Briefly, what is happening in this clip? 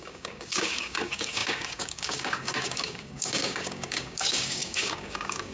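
Irregular plastic clicks, knocks and rustling as hands press foam-insulated pipes into the plastic pipe holder on the back of a split-type air conditioner's indoor unit.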